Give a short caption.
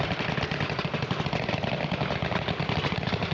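A 100-shot Z-shape consumer fireworks cake firing red, white and blue comets to hammer: a dense, continuous stream of rapid shots and loud bangs.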